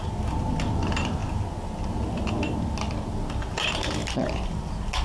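Scattered light clicks and taps from a set of keys and a plastic alarm key fob being handled, over a faint steady hum.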